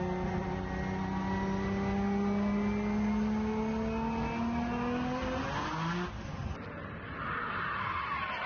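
Race car's engine pulling hard at full throttle in a high gear, its pitch climbing slowly and steadily for about six seconds. After an abrupt cut about six and a half seconds in, a harsh rushing noise follows.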